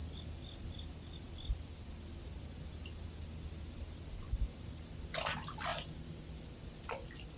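Steady, high-pitched chorus of insects, such as crickets, trilling continuously, with a few faint clicks about five to seven seconds in.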